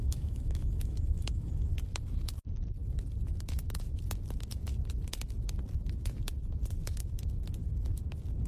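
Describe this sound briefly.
Wood fire crackling in a fireplace: irregular sharp pops and snaps over a steady low rumble.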